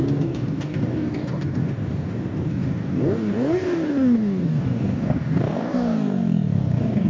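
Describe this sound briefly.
A column of motorcycles riding past one after another, several engines running at once and revving up and down as the bikes pass.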